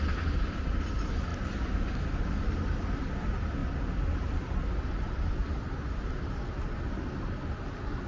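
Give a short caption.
Steady low rumble of street traffic and city background noise.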